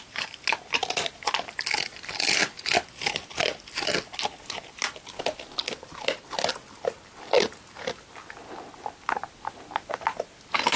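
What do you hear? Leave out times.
Labrador retriever mix dog crunching and chewing a duck neck bone treat.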